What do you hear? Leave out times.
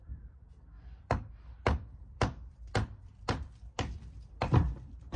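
Hammer blows on the top course of an old brick wall, knocking bricks and mortar loose.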